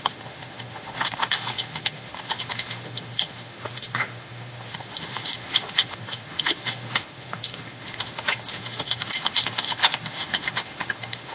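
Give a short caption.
Close-miked chewing of soft rice food, with scattered sharp clicks and taps of a spoon and chopsticks against a bowl and a plastic takeout tray.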